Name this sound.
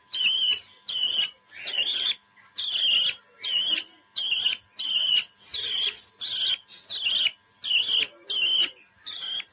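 budgerigar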